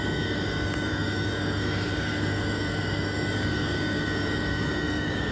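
A London Overground Class 378 electric train moving past at low speed, heard as a faint, steady electrical hum with several fixed high tones over a low rumble. There is one short click about half a second in.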